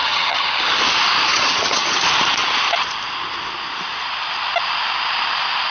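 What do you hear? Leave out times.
Radio-telemetry receiver beeping with the pulses of the rattlesnake's radio transmitter.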